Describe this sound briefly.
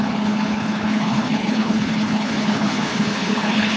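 Claas Jaguar 970 forage harvester chopping maize, its engine and chopper running steadily with a constant hum and a hiss of crop, mixed with the engines of tractors driving alongside with trailers.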